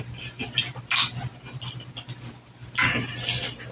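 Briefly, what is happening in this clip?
A person chewing a mouthful of peanut butter cookie with Butterfinger pieces.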